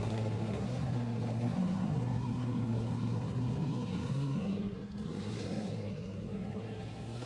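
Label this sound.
buggy engine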